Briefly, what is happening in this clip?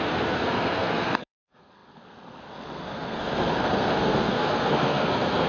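Steady rushing of water from a rocky mountain stream's cascades and waterfall.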